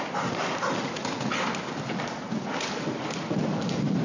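A horse cantering over an arena's sand surface, its hoofbeats coming as a run of soft strokes in an uneven rhythm.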